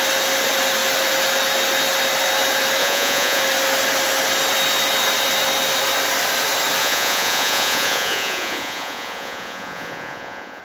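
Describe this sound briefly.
Mac Allister 500 W electric paint sprayer's turbine blower switching on abruptly and running steadily, a rush of air with a steady whine, as it sprays paint.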